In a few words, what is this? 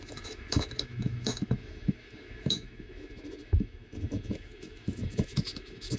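knife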